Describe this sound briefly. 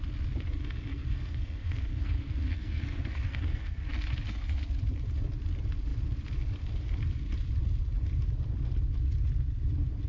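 Bicycle rolling over cobblestone paving: a steady low rumble from the tyres on the stones, with small knocks and rattles from the bumps.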